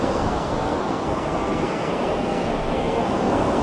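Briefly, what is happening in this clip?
Ocean surf breaking and washing up a sandy beach, a steady rushing wash that swells and eases slowly.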